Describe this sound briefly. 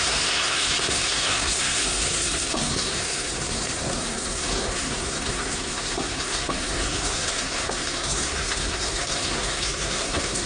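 Masala-coated pomfret pieces shallow-frying in hot oil on a dosa tawa.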